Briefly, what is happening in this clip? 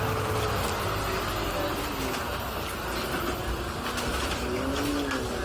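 City bus engine and drivetrain heard from inside the cabin while moving: a steady low rumble with a whine whose pitch sinks, rises and falls as the bus changes speed.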